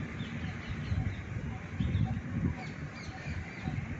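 Birds chirping and calling in the background as many short, scattered calls, over an irregular low rumble.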